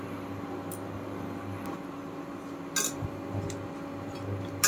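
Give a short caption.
A metal slotted spoon clinks against a stainless steel kadai a few times while stirring jackfruit pieces in water.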